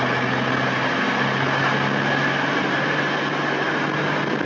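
Virgin Trains Class 221 Super Voyager diesel-electric multiple unit standing at the platform, its underfloor diesel engines idling with a steady low hum.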